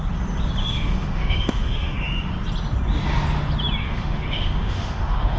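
A small bird chirping in short, high, repeated notes over a steady low outdoor rumble.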